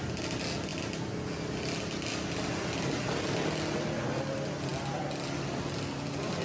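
Small drag-racing motorcycle engine running steadily at idle.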